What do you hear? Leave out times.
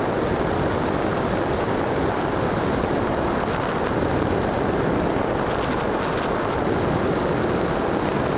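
Onboard audio from an FPV radio-controlled model aircraft in flight: steady rushing wind and propeller noise with a thin, high motor whine that wavers slightly in pitch.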